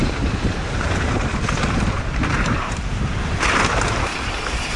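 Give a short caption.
Wind rushing over the camera microphone and mountain bike tyres rolling over a dry dirt trail during a fast descent, with the bike rattling and knocking over bumps.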